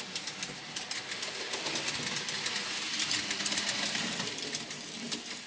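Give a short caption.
N-scale model train running along the layout track.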